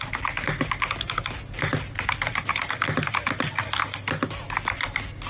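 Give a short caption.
Continuous fast typing on a VGN N75 75% mechanical keyboard: a dense, irregular run of key clacks from VGN tactile switches under double-shot PBT keycaps, in a gasket-mounted board dampened with foam and silicone.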